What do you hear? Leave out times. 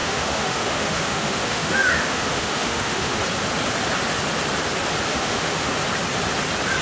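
Mountain stream running over rock ledges and small cascades.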